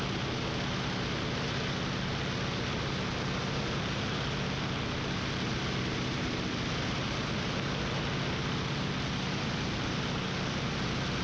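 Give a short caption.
Stearman biplane's radial engine and propeller running steadily in flight, with a loud, even rush of wind over the wing-mounted microphone.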